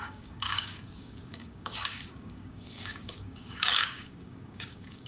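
Metal spoon stirring and scraping chopped boiled egg and mayonnaise in a glass bowl, clinking against the glass in about five separate strokes roughly a second apart.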